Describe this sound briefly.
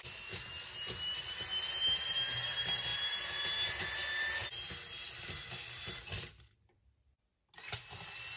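Miniature turbofan engine model running, its fan spinning with a steady whir and a high whine, and a tone that rises slowly in pitch several times over.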